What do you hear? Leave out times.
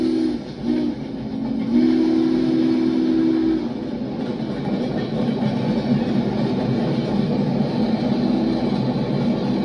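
Southern Pacific Daylight steam locomotive's chime whistle sounding the grade-crossing pattern.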